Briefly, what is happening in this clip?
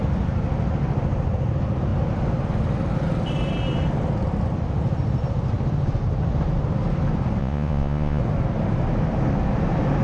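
Motorcycle ride in heavy traffic: a Yamaha R15M's single-cylinder engine running with steady road and wind noise.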